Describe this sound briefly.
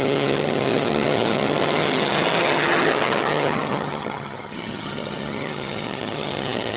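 Mercedes-Benz X-Class pickup's 2.3-litre four-cylinder turbodiesel running as the truck drives along a dirt track, with tyre and road noise.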